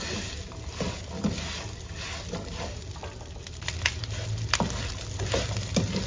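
Whole Akabare chillies sizzling in hot mustard oil with whole spices in a wok, stirred with a wooden spoon that scrapes and knocks against the pan in short clicks over a steady frying hiss.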